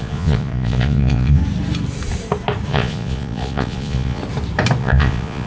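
Scattered sharp metal clicks and knocks as gloved hands work the stator-side engine cover of a Honda XRM125 motorcycle loose, about seven in all, the loudest near the end, over a low steady rumble.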